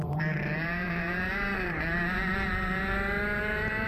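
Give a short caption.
Racing kart engine heard onboard, its pitch dipping and recovering through a turn.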